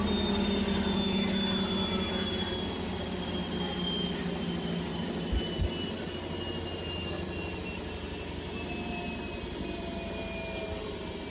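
Indesit front-loading washing machine winding down from its spin, the motor and drum whine falling slowly in pitch and fading. Two short low thumps come about halfway through.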